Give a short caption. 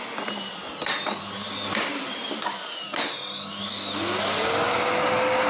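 Electrolux Power Force EPF 66RR vacuum cleaner's motor running steadily.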